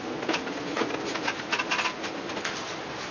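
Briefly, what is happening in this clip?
Hands kneading a soft yeast dough for steamed bao on a wooden tabletop: irregular soft clicks, taps and sticky crackles as the dough is pressed, folded and peeled from the wood.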